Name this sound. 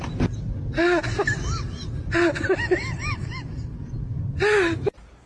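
vocal calls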